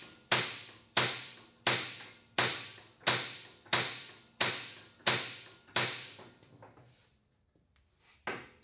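Hammer blows ringing off a steel boss on the buggy's front suspension: ten evenly spaced strikes about two-thirds of a second apart, a short pause, then four quicker ones near the end. The boss is being struck to shock a stuck tapered shaft loose from it.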